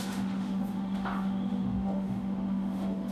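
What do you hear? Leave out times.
A steady low machine hum, with a few light rustles and clicks from a paper piping cone being opened and handled.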